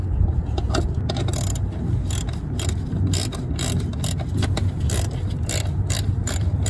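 Hand ratchet clicking about three times a second, starting about a second in, as the long hold-down bolts of a new distributor cap are turned in.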